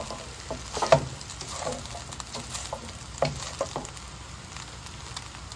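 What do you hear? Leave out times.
Fried rice with shrimp and bacon sizzling in a nonstick frying pan while a wooden spatula scrapes and tosses it, in short strokes.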